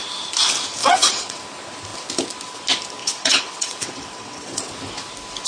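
Soft paper rustles and brief ticks as thin pattern paper is handled and strips of adhesive tape are pressed down onto it, about eight small sounds scattered through a quiet stretch.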